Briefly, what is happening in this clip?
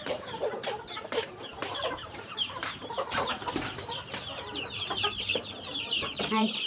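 Native deshi chickens clucking.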